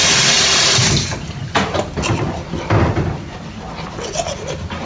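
A sink tap runs with an even hiss, then shuts off sharply about a second in. After that come faint, scattered scrapes of a toothbrush scrubbing teeth.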